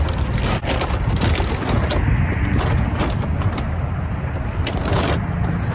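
Trash being rummaged through in a dumpster: a steady rustle with many quick knocks and clatters as bags and items are shifted and handled.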